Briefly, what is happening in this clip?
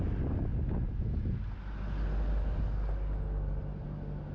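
Wind buffeting the microphone in gusts over a low engine rumble.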